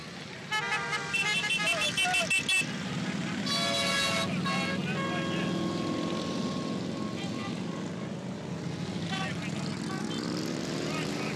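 A stream of motorcycles running past in a parade, with a rapid burst of horn toots about half a second in and a longer horn blast a couple of seconds later; engine revs rise near the end.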